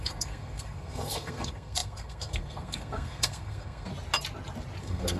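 Scattered light clicks and clinks of chopsticks against ceramic rice bowls and a metal pot as several people eat, over a low steady rumble.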